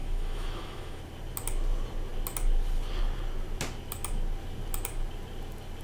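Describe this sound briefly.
About ten sharp clicks of a computer mouse, several in quick pairs, over a low steady hum.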